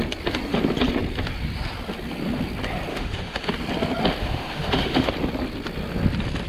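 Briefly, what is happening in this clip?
Mountain bike riding down a dirt singletrack: tyres rolling over dirt and rocks, with many short rattles and clicks from the bike over bumps and wind noise on the microphone.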